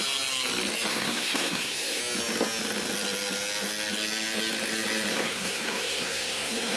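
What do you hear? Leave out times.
Handheld Dremel-type rotary tool running at high speed with a buffing bit pressed against a metal part; its whine sags in pitch and recovers several times as the bit is loaded and eased off.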